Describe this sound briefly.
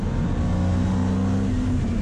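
Opel Kadett historic racing car's four-cylinder engine heard from inside the cabin at racing speed. It revs hard, with its pitch climbing and dropping in steps again and again as it changes gear through the corners.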